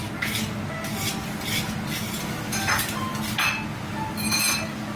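Dishes and cutlery clinking in short, scattered knocks over a steady background hum.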